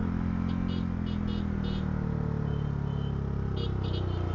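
Motorcycle engine running under the rider, its pitch slowly falling over several seconds as the bike eases off.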